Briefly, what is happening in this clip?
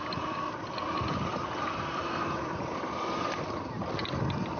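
Sur-Ron X electric dirt bike's motor whining.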